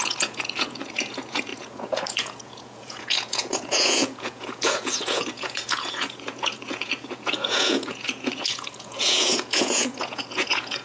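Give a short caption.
Eating sounds: wet, sticky chewing and mouth smacking on chewy rice cakes and wide glass noodles in black bean sauce, with dense small clicks.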